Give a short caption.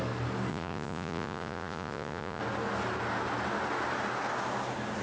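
Road traffic on a street: a steady low engine drone.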